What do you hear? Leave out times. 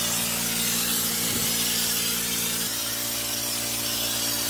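Compressed-air schutz gun spraying Raptor bed liner coating from a screw-on bottle: a steady, loud hiss of air and coating.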